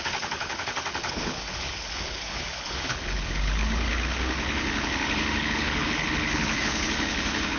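BMW 330i's N52 straight-six being cranked by the starter with a fast regular pulsing, then catching about two and a half seconds in and running steadily. The Valvetronic servo motor's wire is pulled off, in an attempt to make the servo calibrate itself on an engine that has been running badly.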